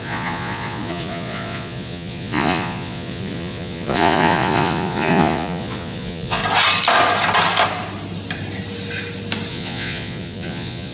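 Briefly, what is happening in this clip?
Food sizzling in frying pans on a gas range, with metal utensils stirring and clanking against the pans now and then.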